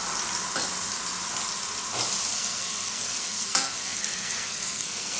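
Shallots sizzling steadily as they fry in a pan, a hiss broken by a few light knocks.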